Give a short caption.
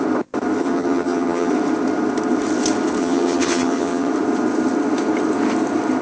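Steady hum from the engine of an open game-drive vehicle.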